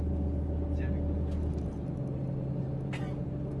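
Tour bus engine and road noise heard from inside the cabin while driving, a steady low hum whose lowest note steps up slightly in pitch about halfway through.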